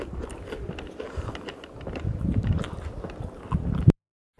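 Footsteps crunching on gritty, debris-strewn paving: a scatter of short sharp clicks over a low rumble. The sound cuts out suddenly near the end.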